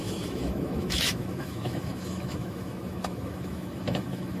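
Vehicle engine running low and steady, with a short scraping rustle about a second in and two faint clicks near the end.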